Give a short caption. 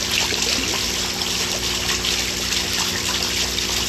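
Water trickling steadily into a koi pond, with a faint low steady hum underneath.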